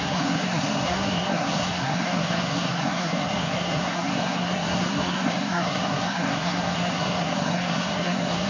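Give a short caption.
Vermeer XR2 vacuum excavator running steadily while its dig tube sucks soil out of a pothole: a constant drone of several held tones over an even rushing noise.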